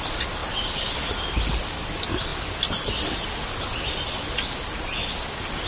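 Steady high-pitched drone of forest insects, with faint short chirps every second or so.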